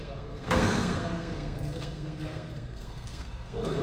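A sudden slam about two-thirds of a second in, followed by a noise that fades away over the next few seconds in a tiled restroom.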